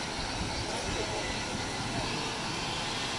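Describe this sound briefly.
Outdoor pier ambience: a steady low rumbling noise with the voices of people in the background.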